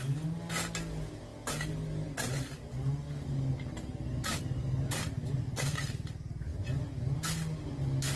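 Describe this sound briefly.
An engine running with its pitch rising and falling. Over it come about ten sharp knocks or clacks at uneven spacing.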